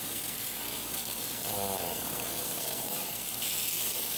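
Sauce-coated chicken thighs sizzling on a gas grill's grate, a steady hiss.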